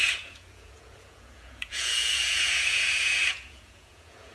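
Wismec Theorem rebuildable tank atomizer being drawn on: an airy hiss with a steady high whistle from its airflow holes, ending a moment in. Then a click, and a second whistling draw lasting about a second and a half.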